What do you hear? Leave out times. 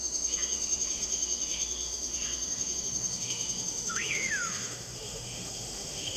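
Insect chorus: a steady high-pitched trill.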